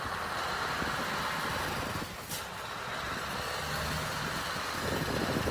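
Scania hooklift truck's diesel engine running as the truck drives slowly past, growing louder in the last second as it pulls away.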